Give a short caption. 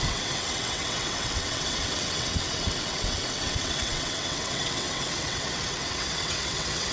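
Steady hiss of a fan heater running.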